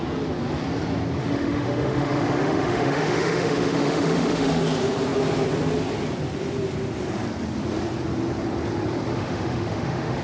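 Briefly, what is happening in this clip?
A field of open-wheel dirt-track race cars racing under green, their engines running hard together.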